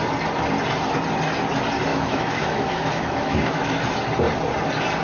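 Water running steadily from the tap into a partly filled bathtub.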